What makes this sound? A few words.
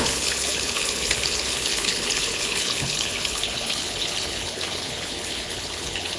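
frying onions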